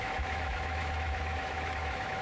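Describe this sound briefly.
Horizontal band sawmill running with a steady drone and high whine; early on its blade is sawing through a teak log.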